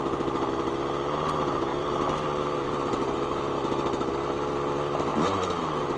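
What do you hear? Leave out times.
1987 Suzuki RM125's single-cylinder two-stroke engine running at a steady speed.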